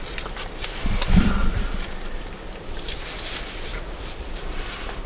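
Close rustling with scattered light clicks and crackles, and one louder low thump about a second in.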